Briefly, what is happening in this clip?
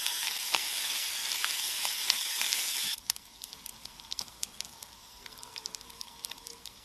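Bacon sizzling on a hot flat-top griddle: a steady frying hiss with scattered pops and crackles.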